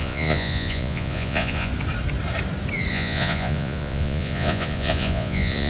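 A bird repeats a short, falling chirp about every two and a half seconds, with scattered light clicks and knocks from gear being handled over a low rumble.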